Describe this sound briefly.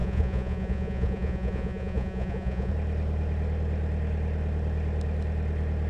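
A narrowboat's diesel engine running steadily as the boat cruises.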